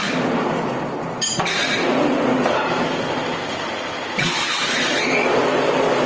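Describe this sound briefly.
Manual metal lathe turning a brass banjo bolt, starting and stopping several times: a loud running and cutting noise.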